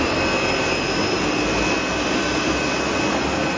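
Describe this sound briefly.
Cable extrusion line machinery running: a steady, loud mechanical noise with several constant tones through it, unbroken throughout.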